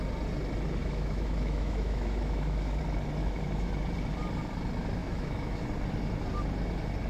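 Engine of a truck-mounted aerial work platform running steadily, a low even rumble, with a short knock near the end.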